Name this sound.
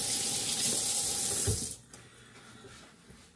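faucet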